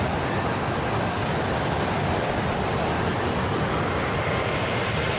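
Water pouring over a stepped concrete weir, a loud, steady rush of noise.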